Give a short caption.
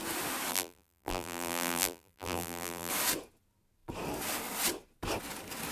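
Broom sweeping: repeated brushing strokes with short gaps between them.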